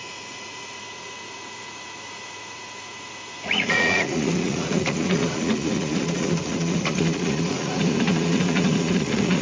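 Crossed-gantry 3D printer. After a quieter stretch with a faint steady tone, about three and a half seconds in its stepper motors start working hard, whining in quickly shifting stepped pitches with light ticks as the print head moves fast.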